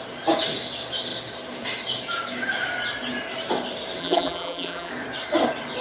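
Small birds chirping faintly in the background, with a chicken giving a few short, low clucks.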